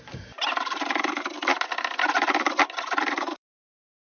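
Hand roller run over sound-deadening mat stuck to the sheet-metal cargo floor, pressing it down: a rough, crackling scrape, which stops abruptly near the end.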